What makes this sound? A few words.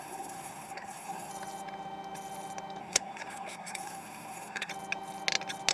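skillet stirring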